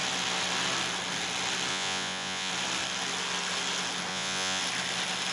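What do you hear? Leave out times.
Electric power drill boring into the ceiling to make the hole for a ceiling-fan anchor hook fastener.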